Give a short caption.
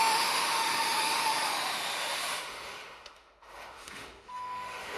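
Tamiya CC01 RC truck's stock brushed electric motor and drivetrain whining in repeated bursts of throttle on a 3S LiPo battery, its tyres scrubbing on tile as it spins donuts.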